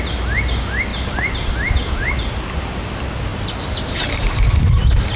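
Songbirds calling: a series of about seven short rising whistled notes, around three a second, then a higher, busier twittering phrase about two and a half seconds in. A steady low rumble and a few low bumps near the end sit underneath.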